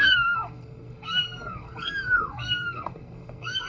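Several young kittens mewing over and over in high cries that rise and fall, often overlapping, as they are shampooed in a sink.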